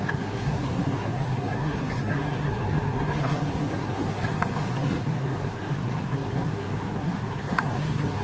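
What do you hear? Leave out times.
Steady low rumble of outdoor background noise, with a few faint ticks.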